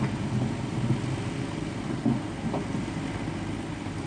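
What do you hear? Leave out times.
Hydraulic excavator's diesel engine running steadily while its bucket digs into a pile of soil and rubble.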